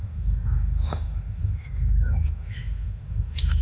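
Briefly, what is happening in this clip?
Macaque eating ripe fruit close up: scattered wet chewing and smacking clicks, with small birds chirping in the background over a steady low rumble.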